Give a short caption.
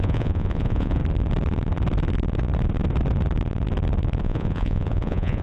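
Inside a Ford Thunderbird cruising on a motorway at about 148 km/h: loud, steady road, wind and engine noise picked up by the dashcam's microphone, with no change in pace.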